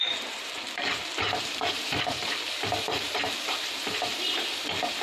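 Onion, tomato and chilli powder sizzling in a nonstick kadai while a wooden spatula stirs and scrapes the pan in quick repeated strokes, with one sharp tap near the start. This is the chilli powder being fried until its raw smell goes.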